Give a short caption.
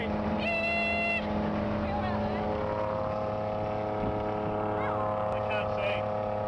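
Tuk tuk engine running steadily at speed, a constant drone heard from inside the open passenger cabin.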